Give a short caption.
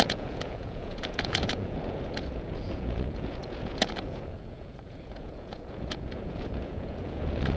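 Mountain bike riding fast down a dirt singletrack: tyres rumble over the ground while wind buffets the helmet camera's microphone, with irregular sharp clicks and knocks from the bike rattling over bumps.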